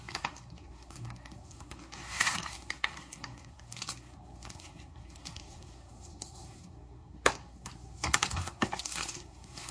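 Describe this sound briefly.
Hands crushing and crumbling chunks of Ader gym chalk in a bowl.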